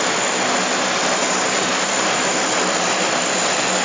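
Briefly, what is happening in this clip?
Lockheed C-130 Hercules' four turboprop engines running steadily on the ground with the propellers turning: a high turbine whine over the propeller drone.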